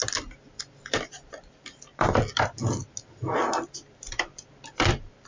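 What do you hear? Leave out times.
Hard plastic graded-card holders (SGC slabs) clicking and clacking against each other as a stack of them is handled and taken apart: irregular sharp clacks.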